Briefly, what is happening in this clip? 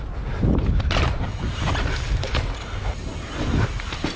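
Bicycle riding over wooden deck planks: a rumbling clatter of the tyres on the boards, with irregular knocks and bumps throughout.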